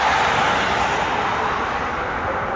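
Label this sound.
jet engine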